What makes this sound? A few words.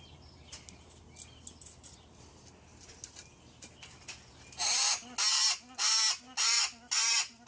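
parrot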